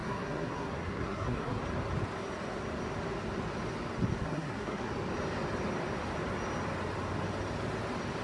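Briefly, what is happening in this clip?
Steady airport apron noise: engines and ground vehicles running.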